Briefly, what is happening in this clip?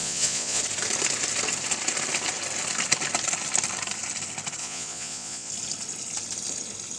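Kitchen tap running into a plastic colander in the sink, splashing over boiled morel mushrooms as they are rinsed.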